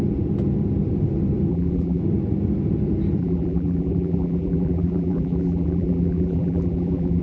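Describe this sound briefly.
Steady airliner cabin noise inside a Boeing 737 MAX 9 on the ground: a deep, even hum and rush of air with a faint steady whine above it.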